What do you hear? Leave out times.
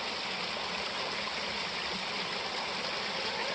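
Waterfall water rushing steadily over rocks.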